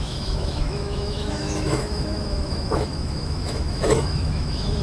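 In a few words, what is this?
wire brush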